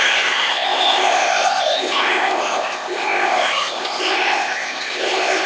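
Crowd of voices shouting and cheering on a tug-of-war, the shouts swelling together in a rhythmic chant about once a second.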